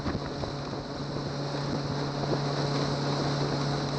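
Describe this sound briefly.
A 70 hp outboard motor running steadily, pushing the boat at speed, its even hum mixed with the rush of the wake and wind buffeting the microphone.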